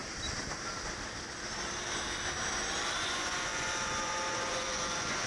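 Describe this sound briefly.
Twin electric motors and propellers of a Durafly Cessna 310 RC model plane whining in flight, the pitch gliding up and down as the plane moves across the sky.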